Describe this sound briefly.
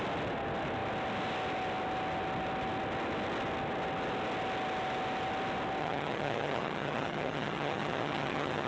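Onboard-camera audio from a large RC model tug plane in flight: a loud, steady rush of engine and air noise.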